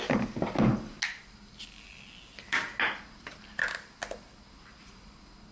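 Handling of a smartphone and its cardboard box, with a few knocks and rustles, then several short sharp clicks as the phone is pressed into a clear plastic case.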